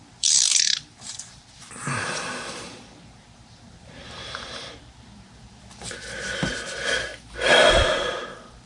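A man breathing close to the microphone: a sharp sniff about half a second in, then several slow breaths about two seconds apart.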